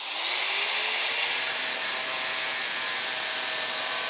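Angle grinder spinning up with a rising whine, then cutting steadily through a steel drill bit with a dense, even grinding hiss as it shortens the bit.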